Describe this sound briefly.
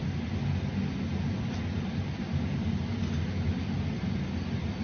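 A steady low machine hum.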